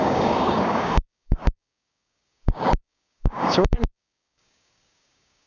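Audio cutting in and out: a hiss of static swells for about a second and a half and stops dead, then a few short crackling bursts come between stretches of dead silence, and a faint steady hiss sets in from about four and a half seconds in.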